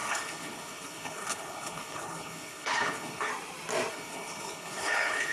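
Plastic Lego bricks clicking and snapping together as pieces are pressed onto a model: a few sharp clicks, the loudest about three seconds in, followed near the end by a softer rustle of handled pieces.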